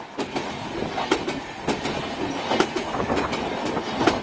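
Humsafar Express LHB coaches passing close at speed, their wheels clacking over the rail joints in a quick, uneven run of clicks over a steady rumble.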